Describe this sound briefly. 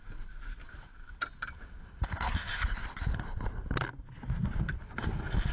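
Chest-mounted GoPro housing scraping and knocking against the wearer's clothing and harness as he moves, in an irregular string of rubs and bumps with low rumble on the microphone.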